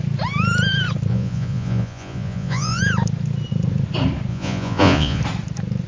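Calico mother cat purring steadily while she eats, just after giving birth. Two short high mews that rise and fall break in, about half a second in and again about two and a half seconds in.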